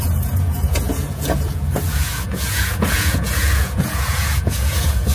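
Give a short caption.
Hands packing a stainless steel bowl and lid into a mesh bag: rustling and rubbing of the mesh with light metal clicks and knocks. Later comes the rub of a paper towel wiping a table top, over a steady low hum.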